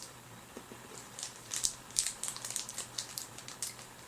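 A person chewing small candies, crunching them: a run of irregular crisp crunches starting about one and a half seconds in.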